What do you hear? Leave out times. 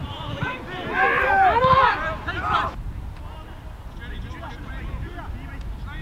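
Players' voices shouting on an open football pitch during goalmouth play, over a steady low wind rumble on the microphone.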